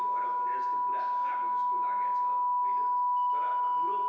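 A man speaking Nepali into a microphone, with a loud, steady, high beep-like tone at one pitch running unbroken under his voice.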